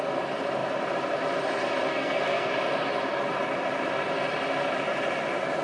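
Rescue helicopter in flight, its rotor and engine making a steady, continuous drone of many even tones.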